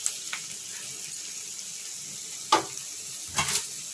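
Tomato and dal curry sizzling steadily in a kadai, with a sharp metal clink nearly three seconds in and a couple more shortly after.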